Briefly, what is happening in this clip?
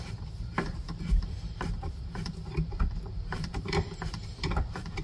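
Hand screwdriver driving the mounting screws of a 240 V dryer receptacle into its wall box: scattered small metallic clicks and scrapes at an irregular pace. A low steady hum runs underneath.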